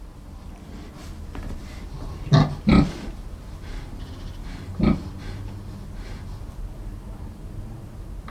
Pigs and bees in Toulcův dvur in Hostivař.